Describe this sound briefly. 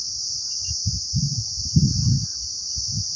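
A steady, high-pitched insect chorus drones without a break, with irregular low rumbles underneath it.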